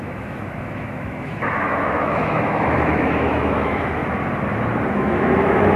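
Road traffic going by: a steady rush of passing vehicles that steps up in level about one and a half seconds in and grows louder toward the end.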